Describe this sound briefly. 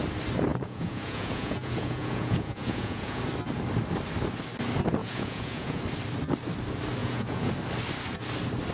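Inflatable boat running across choppy sea: its motor runs steadily under heavy wind buffeting on the microphone, with water splashing and slapping against the hull again and again.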